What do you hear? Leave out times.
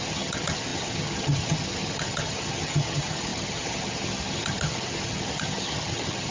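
Computer mouse clicks, many in quick pairs, scattered through a steady hiss.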